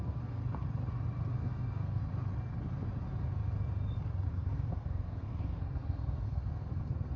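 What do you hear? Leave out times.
Yamaha R15 V3 motorcycle ridden along a gravel track.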